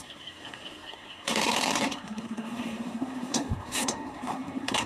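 Airsoft electric gun firing one short full-auto burst of rapid clicks, about half a second long, about one and a half seconds in, followed by a few single sharp snaps.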